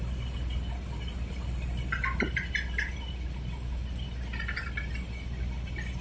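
Harbour ambience: a low steady rumble with water lapping, and bursts of short high chirps about two seconds in and again about four seconds in, with one sharp click at the first burst.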